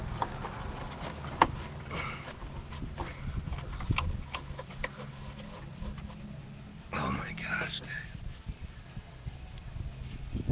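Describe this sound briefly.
Rust-rotted steel rocker panel of a 2000 Pontiac Grand Prix GT crumbling as rust flakes are broken away by hand, with scattered small clicks and ticks of debris falling onto pavement, over a low rumble.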